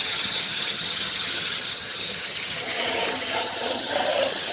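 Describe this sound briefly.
Garden hose spraying water into and through the coil fins of a central air conditioner's outdoor condenser unit, with a thumb pressed over the open hose end instead of a nozzle: a steady hiss of spray as the coil is washed clean.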